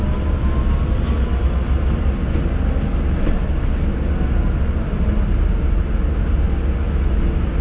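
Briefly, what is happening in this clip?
Cabin noise inside a moving city bus: a steady low rumble from the drivetrain and road, with a whine that rises and falls in pitch a few times.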